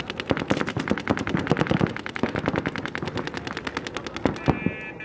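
Paintball markers firing rapid strings of shots, about ten or more a second. The shooting stops near the end and a steady high tone sounds.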